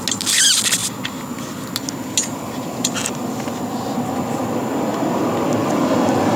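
Brief rustling and a few light clicks as hands work at plastic parts under a truck's dashboard, over a steady low rumble that grows slightly louder.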